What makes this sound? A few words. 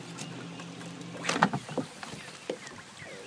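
trolling motor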